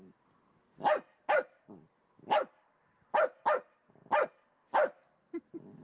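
A dog barking in seven short, sharp barks at uneven gaps, at a bumblebee that it wants to snap at but is wary of being stung by.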